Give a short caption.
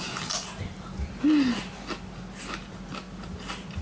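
Close-up crunchy bites and chewing of a fresh cucumber slice.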